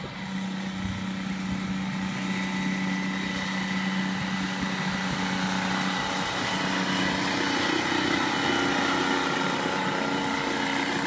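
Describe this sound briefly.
Three-cylinder turbo diesel engine of a modified Cub Cadet garden pulling tractor running hard under load as it drags a weight-transfer sled.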